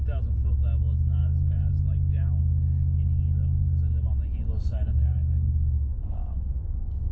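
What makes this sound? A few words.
car interior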